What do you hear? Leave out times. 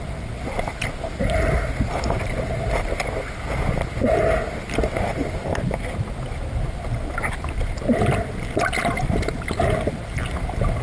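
Muffled underwater sound recorded through a camera housing: water rushing and gurgling around the camera, with scattered knocks and clicks.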